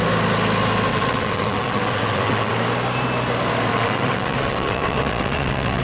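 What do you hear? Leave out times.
TMT truck's diesel engine running under load as the truck creeps through deep mud at low speed, its note changing a few times.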